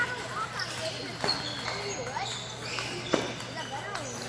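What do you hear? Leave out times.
Table tennis balls clicking off paddles and tables in rapid, irregular strokes during rallies, several tables at once, over the steady chatter of voices in a large hall.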